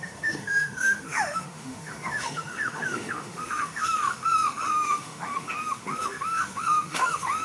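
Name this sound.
puppy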